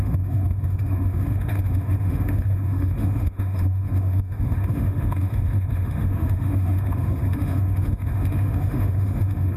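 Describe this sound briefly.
Loud, steady low rumble of a bicycle riding over pavement, picked up by a camera mounted on its seat post: road vibration and wind noise on the microphone.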